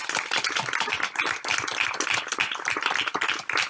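Audience applauding, many hands clapping at once; it starts suddenly.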